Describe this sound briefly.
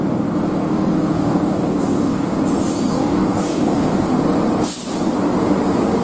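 Diesel locomotive engine running with a steady low hum.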